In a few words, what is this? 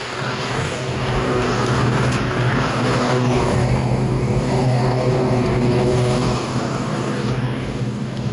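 lawn mower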